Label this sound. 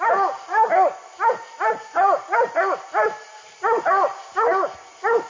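dog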